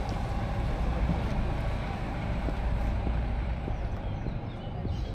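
Road ambience: a white coach's engine running steadily as it drives away up the road, with low wind rumble on the microphone.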